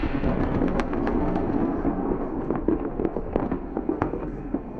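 Aerial fireworks crackling and popping densely: many sharp cracks over a low rumble, slowly fading.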